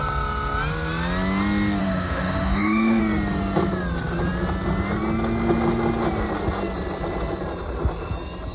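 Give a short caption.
Electric brushless motor and propeller of a QQ Cap 232EX RC aerobatic plane whining, the pitch climbing.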